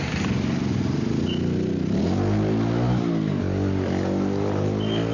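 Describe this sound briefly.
Motorcycle engines of passing street traffic running steadily.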